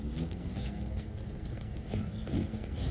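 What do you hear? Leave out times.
A hand rubs and scratches a sleeping pig's bristly hide on grass, making repeated short rustling scrapes.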